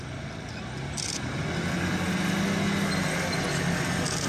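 Low, steady motor hum of the small P-3C replica vehicles taxiing, growing louder about one and a half seconds in, with a few faint clicks.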